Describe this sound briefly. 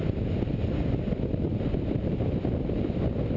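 Suzuki GS500 parallel-twin motorcycle ridden at steady road speed, its engine running under a heavy, steady rush of wind on the onboard camera's microphone.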